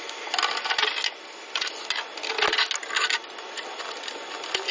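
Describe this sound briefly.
Irregular clinks, clicks and knocks of hand tools on the metal fittings and parts of a mini excavator during hydraulic hose repair work.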